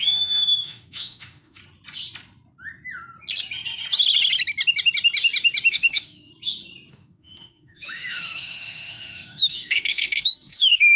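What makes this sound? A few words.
magpie-robin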